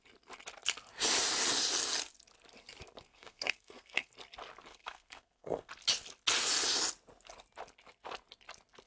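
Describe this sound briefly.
Close-miked eating: several long slurps of noodles in black bean sauce.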